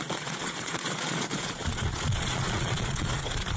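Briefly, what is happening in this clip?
A zip-top plastic bag holding crappie fillets and Cajun fish breading being shaken hard to coat the fillets.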